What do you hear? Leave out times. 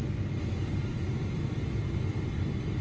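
Cabin noise of a Boeing 777-300ER on final approach, heard beside its GE90-115B engine.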